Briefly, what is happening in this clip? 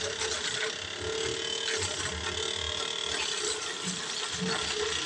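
Homemade miniature water-and-steam turbine spinning a small generator: a steady mechanical whirring rattle with a wavering hum.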